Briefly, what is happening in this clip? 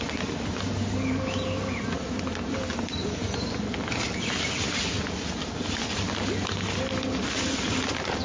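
Sand poured from a plastic sand bag into the hole around a wooden fence post, with the bag rustling and crinkling in short irregular clicks as it is tipped and shaken.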